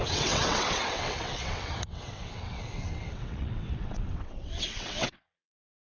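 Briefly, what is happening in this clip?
Arrma Fireteam 1/7-scale electric RC truck making high-speed runs on asphalt: its motor whine and tyre noise swell and fade several times as it speeds past, over heavy wind rumble on the microphone.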